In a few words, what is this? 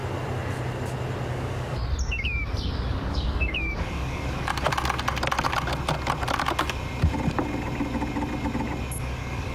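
keyboard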